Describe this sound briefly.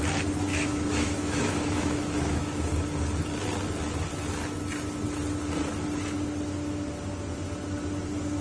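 Ryko Pulse touchless car wash running, with a steady machine hum.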